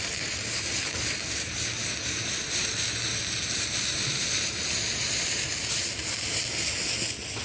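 Matches burning one after another along a spiral metal holder: a faint, steady hissing sizzle of burning match heads that dies away suddenly near the end.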